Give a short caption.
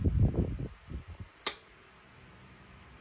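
A flurry of low knocks and handling bumps as a hand works the small speaker selector switch box, followed a moment later by one sharp click of the switch being thrown.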